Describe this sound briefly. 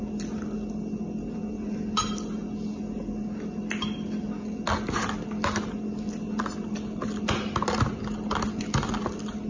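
Metal spoon and food clinking against a ceramic bowl and plate during a meal.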